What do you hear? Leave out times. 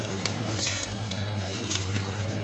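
Chopped wet spinach leaves rustling and squishing as they are scraped out of a steel colander into a pot with a silicone spatula, with a few soft taps and scrapes. A steady low hum runs underneath.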